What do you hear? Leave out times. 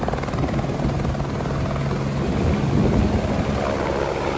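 Helicopter taking off close by.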